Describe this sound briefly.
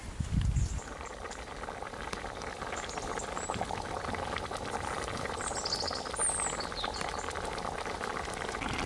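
A large pot of beef stew boiling: a steady bubbling full of small pops.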